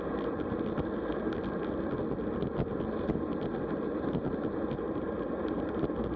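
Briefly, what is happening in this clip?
Steady wind and road noise of a road bicycle riding along, picked up by a camera on the move, with frequent small clicks and rattles.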